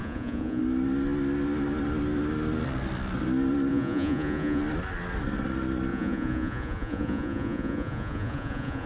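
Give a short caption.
Dirt bike engine being ridden hard, the throttle opening and closing again and again so the engine note keeps rising and falling.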